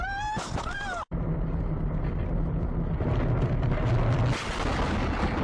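Two short swooping tones that cut off abruptly, then a car crash heard from inside the car on a dashcam: a steady engine and road rumble, swelling into a loud rush of crashing noise about four and a half seconds in.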